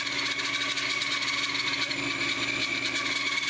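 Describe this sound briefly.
Band saw with a 3/8-inch blade running steadily while a dry log is fed through it to cut off a slice.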